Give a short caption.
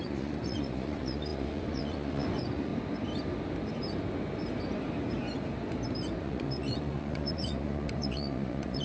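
Hydraulic pump building pressure in a bolt tensioner.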